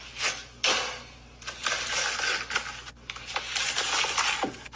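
A knife cutting through a crisp, toasted quesadilla: a run of crunching crackles in irregular bursts.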